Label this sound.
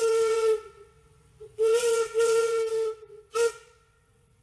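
steam whistle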